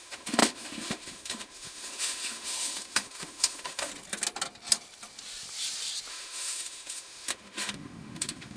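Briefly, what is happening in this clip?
Irregular clicks, knocks and rustling, like gear being handled.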